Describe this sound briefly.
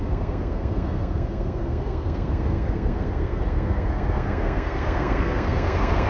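Outdoor waterside noise.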